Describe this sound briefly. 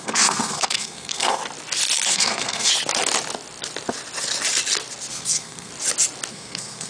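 Paper scratch-off lottery tickets being handled: irregular rustles and scrapes of card stock.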